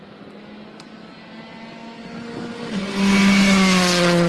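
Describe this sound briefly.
WRC2 rally car's engine at full throttle on a gravel stage.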